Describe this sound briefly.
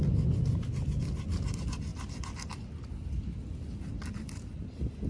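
Knife blade scraping the scales off a whole flounder on a wooden cutting board.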